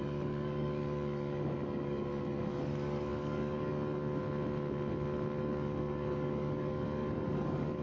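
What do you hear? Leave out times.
A Honda Vario 110 carburettor scooter's single-cylinder engine, bored out with a 55 mm piston to about 130 cc, running at steady high revs under way.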